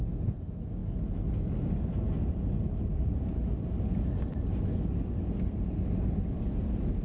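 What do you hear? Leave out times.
Steady, loud cabin noise of an Airbus A320-200 heard from a window seat over the wing during landing: a low rumble of engines, airflow and airframe.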